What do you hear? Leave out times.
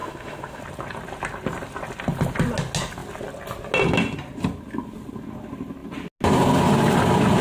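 Pork ribs boiling in sauce in a steel pan, a steady bubbling and hiss.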